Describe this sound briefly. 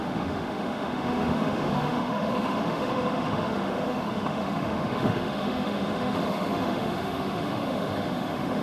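Log loader's diesel engine running steadily under load as its grapple handles logs.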